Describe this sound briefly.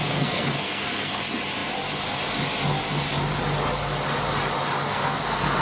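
Pressure washer running, a steady low hum under the hiss of its water jet blasting the inside of a car's front wheel well.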